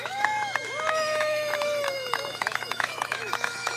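Bagpipes playing over their steady drone, with a group cheering and clapping. Two long, drawn-out whoops come in the first half, the second one falling away at its end.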